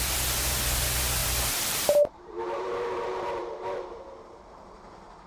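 Television static hiss that cuts off abruptly about two seconds in, then a short beep, then a train whistle sounding a steady chord for about a second and a half before fading away.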